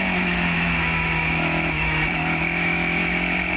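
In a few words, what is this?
race car engine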